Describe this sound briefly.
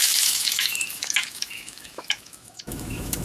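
Empanadas deep-frying in a pot of hot oil.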